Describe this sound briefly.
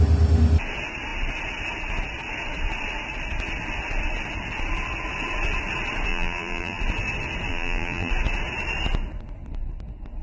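Railway locomotive's engine idling with a loud, steady, evenly pulsing low throb.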